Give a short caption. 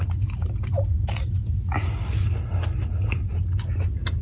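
Close-up chewing and biting of French toast sticks dipped in syrup, with many small wet mouth clicks, over a steady low hum.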